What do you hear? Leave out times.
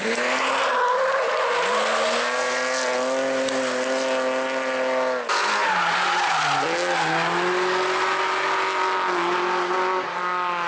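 Rally car engines revving hard, pitch rising and dropping through gear changes as the cars brake for and power out of tarmac corners. Several cars are heard one after another, the sound changing abruptly between them.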